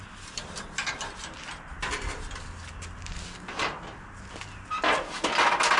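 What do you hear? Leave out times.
Sheet-metal clanks and rattles as the Model A Ford's grille shell is worked loose and lifted off the front end.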